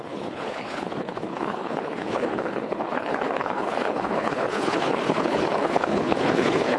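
Steady beach ambience of wind and surf, a smooth rushing noise that slowly grows louder.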